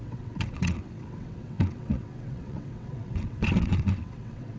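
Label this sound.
handling noise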